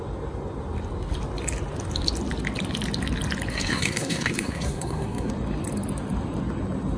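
Water poured from a glass jug into a ceramic bowl of instant ramen noodles, splashing faintly. It starts about one and a half seconds in and runs almost to the end.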